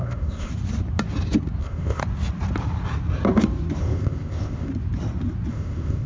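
Handling noise from a coffee-can pinhole camera: a few light knocks and clicks as the can and its lid are handled, the loudest about three and a half seconds in, over a low steady rumble.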